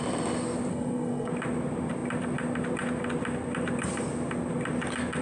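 Typing on a computer keyboard: a run of irregular key clicks starting about one and a half seconds in, over a steady low hum.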